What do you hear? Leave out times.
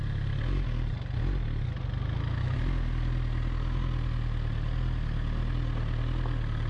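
Suzuki GSX-R 1000's inline-four engine running steadily at low revs while the bike rolls slowly.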